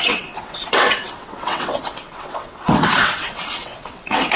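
Unboxing handling noise: a plastic-wrapped LED light being lifted out of a cardboard box, with rustling and a few light knocks of packaging.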